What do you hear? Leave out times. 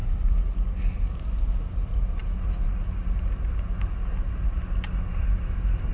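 Wind buffeting the microphone: a steady, uneven low rumble, with a few faint ticks.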